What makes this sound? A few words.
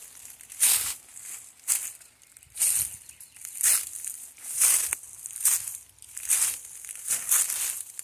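footsteps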